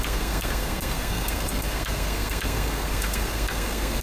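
Irregular, faint keystrokes on a computer keyboard, a dozen or so scattered clicks, over a low steady hum.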